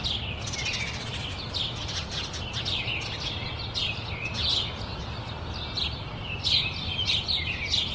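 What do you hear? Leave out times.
Birds chirping.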